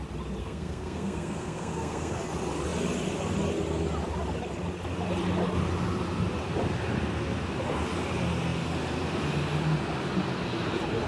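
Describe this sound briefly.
City street traffic: cars and other road vehicles running and passing, with a steady low engine hum under the tyre and road noise.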